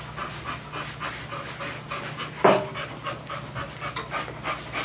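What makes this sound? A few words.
dog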